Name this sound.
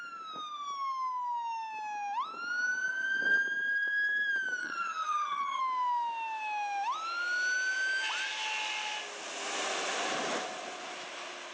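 fire engine siren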